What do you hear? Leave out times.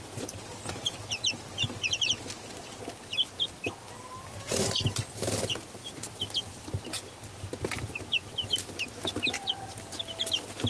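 A flock of 20-day-old Leghorn Exchequer chicks peeping constantly in many short high chirps.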